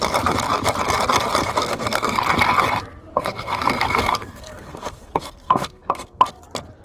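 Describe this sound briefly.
A pestle grinding onion and chilli chutney round a stone mortar, a continuous rasping scrape.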